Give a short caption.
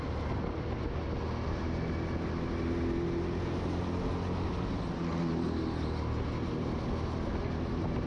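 Go-kart engine heard from onboard, running hard, its pitch rising and falling again and again as the kart accelerates and slows through the corners.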